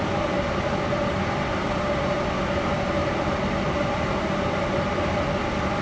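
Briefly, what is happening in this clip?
Steady motor hum with several constant tones, unchanging throughout.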